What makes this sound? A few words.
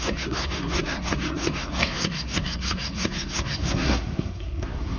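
air pump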